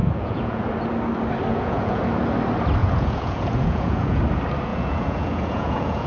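Outdoor wind buffeting the microphone: a steady rushing rumble. A faint thin high whine comes in about four and a half seconds in.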